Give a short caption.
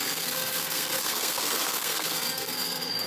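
Bissell upright vacuum cleaner running on carpet, its motor whining steadily.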